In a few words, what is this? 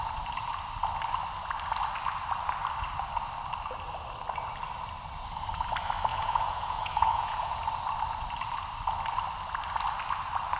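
bubbling liquid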